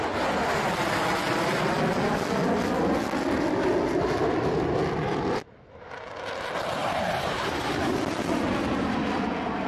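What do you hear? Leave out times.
Fighter jet passing low overhead.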